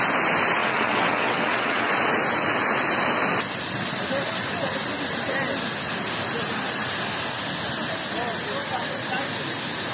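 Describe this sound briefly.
Mountain stream rushing over rocks, a steady noise of water.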